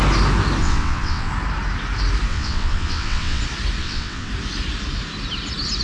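Outdoor ambience with small birds chirping repeatedly over a steady low rumble. A swell of rushing noise near the start fades away over the first couple of seconds.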